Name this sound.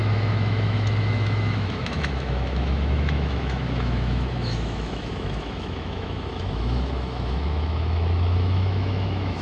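wheel loader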